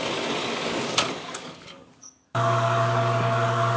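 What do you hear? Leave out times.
Metal lathe running steadily while turning a small metal ferrule.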